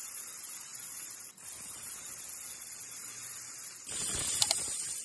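Steady static-like hiss with a thin, high, unchanging whine, breaking off for an instant about one and a half seconds in. Near the end come a couple of short metallic clinks that ring.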